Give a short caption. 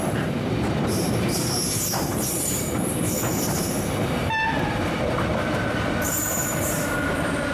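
Irish Rail 071 class diesel locomotive, with its EMD V12 two-stroke engine, grows louder as it approaches and passes with a low engine hum. The rake of Tara Mines ore wagons follows, rolling past with wheel clatter and bouts of high-pitched wheel squeal.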